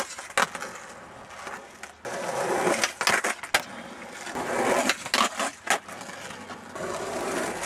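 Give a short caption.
Skateboard wheels rolling on concrete, broken by many sharp cracks and slaps from tail pops and landings.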